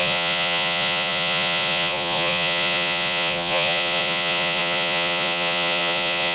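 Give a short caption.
Electric drill spinning a modified distributor shaft to drive an engine's oil pump, priming a rebuilt engine with oil before its first start.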